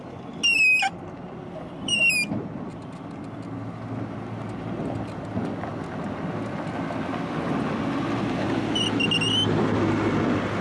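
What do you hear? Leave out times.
Road traffic noise that swells slowly as a vehicle passes, with three short high-pitched squeaks.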